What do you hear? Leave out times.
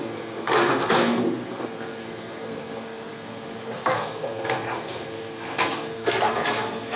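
Irregular knocking and clattering as a molded plastic side skirt is handled and seated in a metal cutting jig and its clamps and cutting tool are fitted, in several bursts, over a steady low hum.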